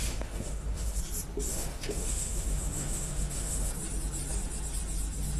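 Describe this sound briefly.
Marker pen writing on a whiteboard: faint rubbing, squeaky strokes as a word is written out.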